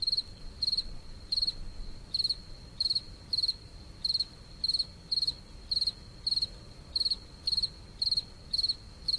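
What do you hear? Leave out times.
Spring field cricket chirping.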